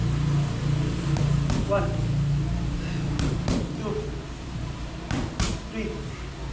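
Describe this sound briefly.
Boxing gloves smacking focus mitts during sit-up punches. After a stretch with only a steady low hum.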